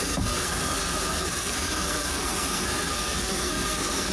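Hot water running from a kitchen faucet into a plastic mop bucket: a steady hiss. One short thump about half a second in.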